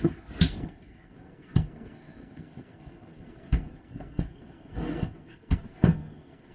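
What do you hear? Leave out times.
Irregular knocks and thumps, about ten of them, as things are handled, moved and set down and cupboard or storage doors are worked inside a small RV trailer during cleaning.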